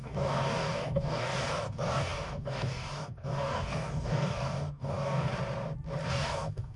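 Aluminium cylinder head of a Toyota 2AZ-FE engine pushed back and forth across wet sandpaper glued to a flat board, resurfacing its deck face by hand. About seven gritty scraping strokes with short pauses between them, one stroke in the middle longer than the rest.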